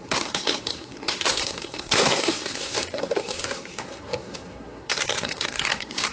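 Plastic food packaging crinkling and crackling as it is handled, in a run of sharp crackles, with a louder crunch about one and a half seconds in and dense crinkling near the end.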